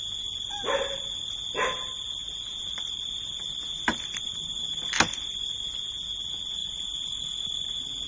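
Cats meowing briefly twice near the start, over a steady high-pitched whine that does not let up. Two sharp clicks come near the middle, the second one louder.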